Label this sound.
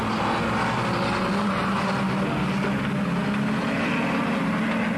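car engines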